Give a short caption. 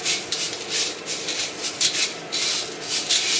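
Coffee beans rustling and scraping in irregular bursts as a hand stirs them around a home-built stainless-steel roasting bowl, over the roaster's steady hum.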